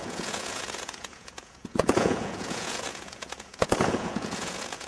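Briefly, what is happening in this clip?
A Brothers Fanfare 42-shot display combination Roman candle cake firing.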